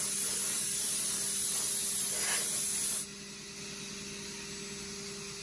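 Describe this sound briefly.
Robodrill CNC mill taking a light high-speed cut in aluminium plate, the spindle and cutter giving a steady hum with a high hiss.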